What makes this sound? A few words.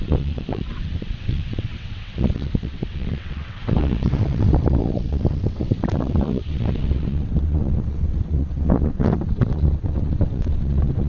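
wind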